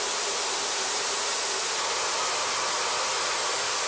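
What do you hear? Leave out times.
CNC machine milling C45E steel with a Fraisa E-Cut end mill.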